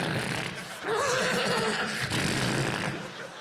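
A man imitating a horse with his voice through a handheld microphone. There are two loud, rough bursts, the second carrying a wavering whinny.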